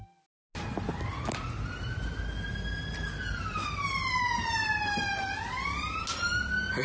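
A faint siren wailing, its pitch rising slowly, falling, then rising again. About six and a half seconds in, loud laughter and talking break in over it.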